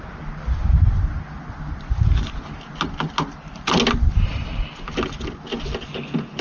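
Small clicks and handling noises of gloved hands working the turn signal socket's wires with a wire stripper, with one sharper snap about halfway through and a few low bumps.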